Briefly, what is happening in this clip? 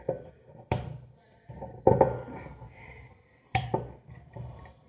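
Metal tools clinking and knocking against the neck of a glass wine bottle as a screw is worked into the cork to open it without a corkscrew: about six sharp strikes spread through, with quieter scraping between.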